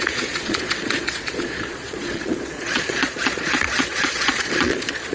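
Airsoft guns firing: a few sharp clicking shots at first, then a quicker, irregular run of shots from about three to five seconds in.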